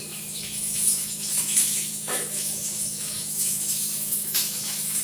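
Food sizzling as it toasts in a frying pan, a steady crackling hiss. A low steady hum runs underneath, with a couple of faint knocks partway through.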